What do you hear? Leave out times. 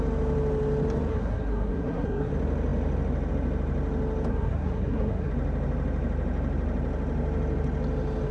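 Bobcat E50 compact excavator's diesel engine running steadily, with a whine from the hydraulics that wavers up and down as the arm moves and the X-Change coupler releases the bucket.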